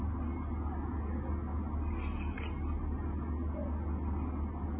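Steady low background hum, with one brief scrape about halfway through from a metal nail probe working under the edge of an ingrown toenail.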